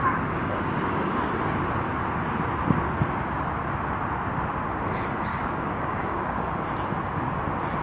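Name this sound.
ambient noise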